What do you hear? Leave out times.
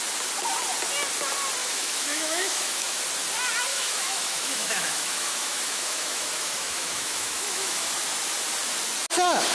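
Steady rush of Ruby Falls, an underground waterfall pouring into a cave pool.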